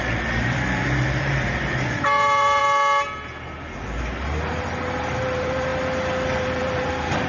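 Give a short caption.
Truck-mounted concrete boom pump and forced mixer machinery running steadily.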